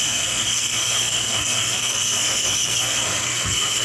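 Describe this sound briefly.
Aerolatte handheld battery-powered milk frother running, its spinning whisk frothing milk in a glass with a steady high-pitched whir.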